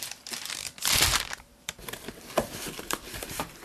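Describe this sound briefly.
Plastic food packaging and bags being handled while delivered groceries are unpacked.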